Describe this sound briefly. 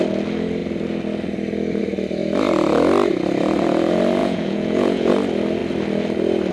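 Dirt bike engine running under load, its revs rising and falling with the throttle.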